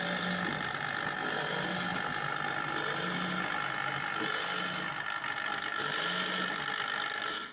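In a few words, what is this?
model turntable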